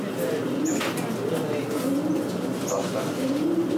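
A handled ruddy duck giving a series of low, soft, cooing calls, agitated at being held. One or two handling clicks come through as well.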